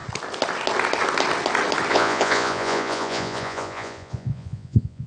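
Audience applauding, building up at once and fading out after about four seconds, followed by a few low thumps near the end.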